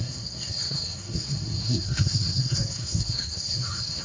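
Insects calling in a steady, high-pitched chorus that pulses slightly, over a low, uneven rumble.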